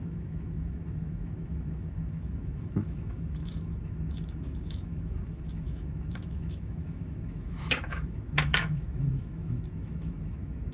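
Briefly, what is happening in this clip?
Small metal clicks and clinks of watchmaker's tools and watch parts being handled on a bench, sparse.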